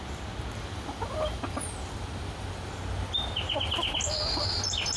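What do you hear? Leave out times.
Backyard hens clucking softly and intermittently while they peck at food.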